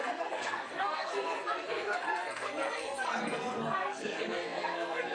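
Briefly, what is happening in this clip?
Many people chatting at once: steady overlapping voices of a gathered group, with no single voice standing out.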